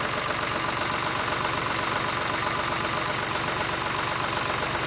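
Small engine running steadily at an even speed, with a fast regular firing beat. It cuts in abruptly just after the start.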